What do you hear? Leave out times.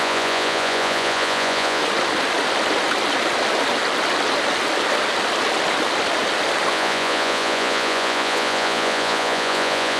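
Steady rush of running water, like a flowing stream: an even, unbroken wash that does not change.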